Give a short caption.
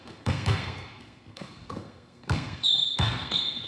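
Basketballs bouncing on a hardwood gym floor during dribbling drills.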